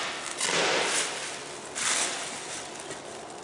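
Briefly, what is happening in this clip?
A cardboard parcel being opened and unpacked by hand: irregular rustling, scraping and tearing of cardboard and packing material, with occasional knocks and thumps as contents are handled.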